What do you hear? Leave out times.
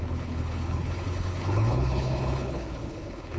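A JCB 3DX backhoe loader's four-cylinder diesel engine runs steadily under load.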